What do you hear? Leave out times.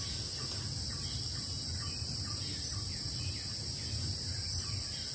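Forest ambience: a loud, steady high-pitched drone of insects.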